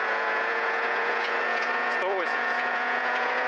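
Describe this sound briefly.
Lada VAZ 2108 rally car's four-cylinder engine running hard at high revs, heard from inside the cabin over tyre and gravel road noise. The engine pitch holds fairly steady, with slight rises and dips.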